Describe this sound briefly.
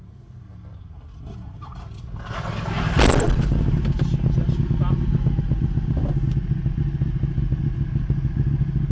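Motorcycle engine drawing closer and getting louder.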